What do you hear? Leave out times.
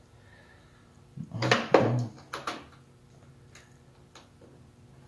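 Small metal clicks and clinks as the bolt and nut are worked loose from a riding mower's battery terminal, in scattered bursts.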